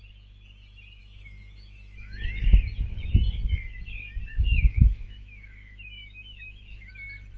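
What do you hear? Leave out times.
Birds singing at dawn, many short chirps and whistles, over a low steady hum. Three spells of deep rumbling thuds.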